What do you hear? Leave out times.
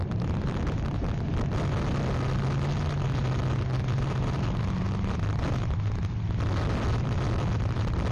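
Demolition derby cars' engines running and revving, rising and falling, with heavy wind buffeting the microphone over them.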